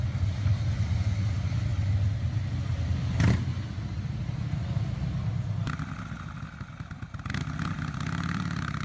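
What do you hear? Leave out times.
Harley-Davidson V-twin motorcycles with loud exhausts.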